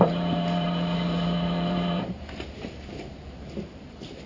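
A click as the ignition of a Honda CB1000R is switched on, then the fuel pump hums steadily for about two seconds as it primes the fuel system, and stops.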